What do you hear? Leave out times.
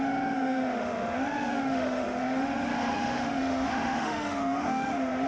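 GEPRC iX5 FPV quadcopter's brushless motors and propellers whining in flight, the pitch rising and falling constantly with the throttle.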